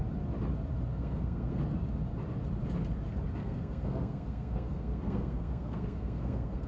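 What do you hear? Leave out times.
Resort Shirakami diesel train running along the line, heard on board: a steady low rumble of engine and wheels on rail.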